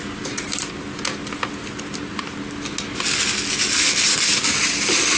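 Napkin crinkling and rubbing against a laser printer's fuser film sleeve as excess grease is wiped off. A few small clicks come early, and the rubbing grows denser and louder from about three seconds in.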